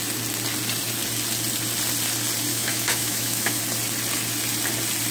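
Salmon steaks and apple pieces sizzling in a hot ridged grill pan, a steady frying hiss, with a few light clicks of metal tongs against the pan about three seconds in.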